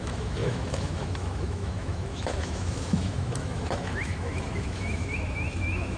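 Open arena background of faint distant voices during a cutting run. Two sharp clicks about a second and a half apart stand out in the middle, and a high wavering whistle-like sound runs through the last two seconds.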